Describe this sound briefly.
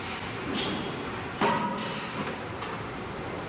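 Forging press striking hot steel on the die.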